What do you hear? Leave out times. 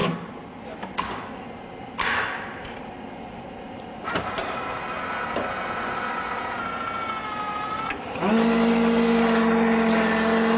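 Bean-to-cup coffee vending machine brewing a mochaccino.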